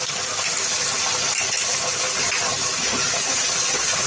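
Vegetables sizzling softly in a non-stick kadhai, with light, scattered clicks and scrapes as a spoon scrapes ketchup from a small bowl and a spatula stirs in the pan.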